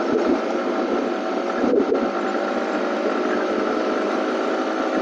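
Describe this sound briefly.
Yamaha R15M's single-cylinder engine running at a steady cruise, heard as a steady hum.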